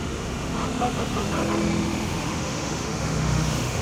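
Steady street traffic noise with the hum of a motor vehicle engine, which gets louder toward the end as a vehicle comes close. Faint voices can be heard about a second in.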